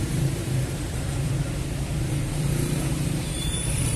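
Steady street traffic: car and motor engines running with a continuous low rumble and tyre noise. A faint high whine comes in about three and a half seconds in.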